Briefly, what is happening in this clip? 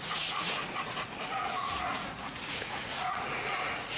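German Shepherd panting: a run of quick, repeated breaths through its open mouth.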